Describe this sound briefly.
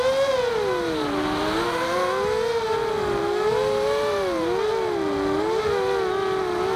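Walkera Rodeo racing quadcopter's electric motors whining, the pitch rising and falling with throttle in flight.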